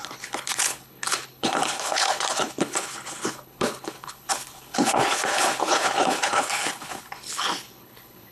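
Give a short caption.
Cardboard hobby box and a plastic-encased card being handled, with scattered crinkles and taps.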